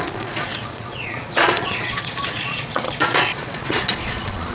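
Metal tongs clacking against scallop shells and the wire grill rack, several sharp clacks over a faint sizzle of scallops grilling in their half-shells with glass noodles.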